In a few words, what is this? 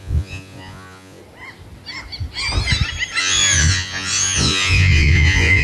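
bird flock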